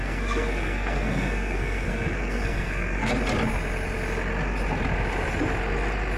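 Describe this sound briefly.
Backhoe engine running steadily, with a faint steady whine over it.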